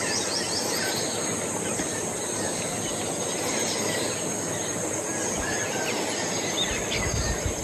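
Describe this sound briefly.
Tropical forest ambience.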